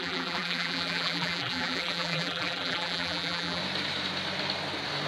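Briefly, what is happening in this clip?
Model railway train running around the track: the steady whirr of a small electric locomotive motor with the hiss of wheels on the rails, the low hum shifting in pitch now and then.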